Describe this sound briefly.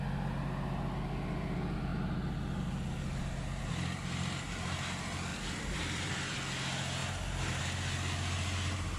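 Hitachi EX3600 mining excavator's 16-cylinder diesel engine running steadily up close: a deep, even hum under a loud rushing hiss.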